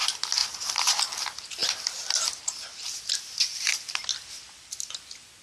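Foil wrapper of a Ritter Sport chocolate bar crinkling as it is handled and folded, in quick irregular crackles that thin out and stop near the end.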